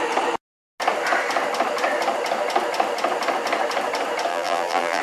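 Tram machinery running with a steady, rhythmic mechanical clatter of about five beats a second. The sound cuts out completely for a moment about half a second in, then carries on.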